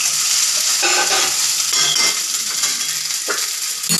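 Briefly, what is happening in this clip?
Dhokla pieces sizzling in hot oil in a metal kadhai while a wooden spatula stirs them, with sharp knocks and scrapes of the spatula against the pan.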